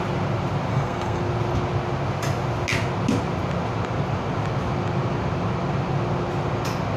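Steady hum of an MTR M-Train car's air conditioning and ventilation while the train stands at a station, with a constant mid-pitched tone running through it. Two short clicks come about two and a half seconds in, the second one sharp and the loudest.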